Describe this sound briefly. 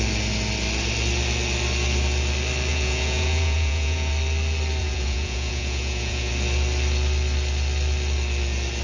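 1956 Evinrude Fleetwin 7.5 hp two-cylinder two-stroke outboard engine running.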